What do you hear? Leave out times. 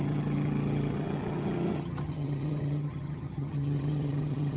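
Honda Transalp XL650V's V-twin engine under way, its note repeatedly rising as it accelerates and dropping back at each of several gearchanges and throttle lifts, with wind rush on the microphone.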